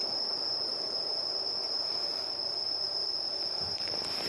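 Crickets singing a continuous, steady high-pitched trill, with a few faint clicks near the end.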